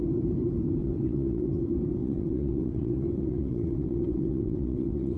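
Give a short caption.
Steady low drone of a Boeing 737-800's cabin in flight, from the CFM56-7B engines and rushing airflow.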